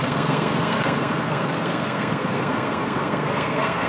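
Steady background rumble of road traffic, with one short sharp sound about a second in.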